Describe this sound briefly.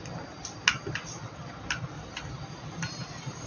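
Light, scattered clicks and taps of a small plastic LED-light controller box being handled and opened with a screwdriver.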